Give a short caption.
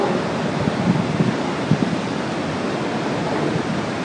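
Steady rushing of the Niagara River's churning water below, with wind buffeting the microphone in brief gusts.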